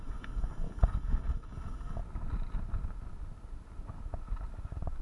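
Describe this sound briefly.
Mountain bike rattling and jolting down a rough trail of rock and dry leaves, picked up by a camera mounted on the handlebar, with wind rumbling on the microphone.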